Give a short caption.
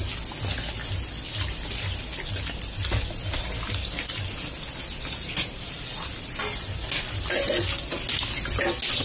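Wet squelching and squishing of hands kneading and rubbing chicken pieces in a watery mixture in a plastic bowl, with many small clicks and splashes.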